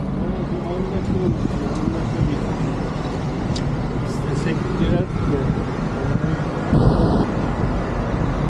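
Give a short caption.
Road traffic with passing cars and a bus, and voices in the background.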